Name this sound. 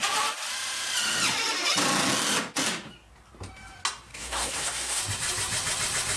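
power drill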